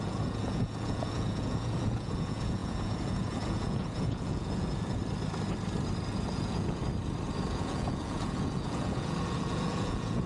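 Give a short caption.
Ducati DesertX's 937 cc L-twin engine running steadily at an easy cruise on a gravel road. It sits under a constant rush of wind and road noise, with a steady low hum and no revving or gear changes.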